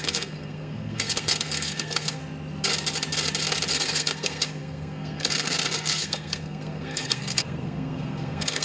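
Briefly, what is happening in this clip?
Welder plug-welding holes shut in car body sheet metal.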